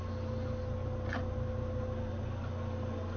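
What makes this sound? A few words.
hum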